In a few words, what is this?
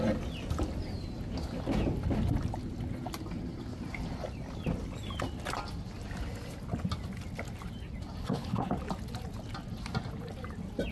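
chick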